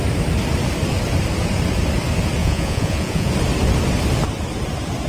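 Steady roar of rushing water from Chinda Falls, a wide waterfall close by, heavy in the low end. It drops a little in level near the end.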